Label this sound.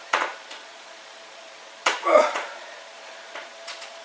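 weightlifter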